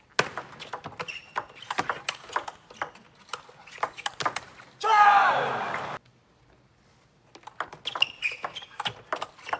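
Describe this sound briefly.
A table tennis ball clicking sharply off the table and the rackets through two fast rallies.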